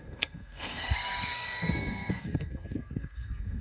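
Shimano Scorpion DC baitcasting reel on a cast: a click, then the digital-control brake's whine as the spool pays out line, several pitches sliding downward for about a second and a half as the spool slows. Soft handling rustle follows.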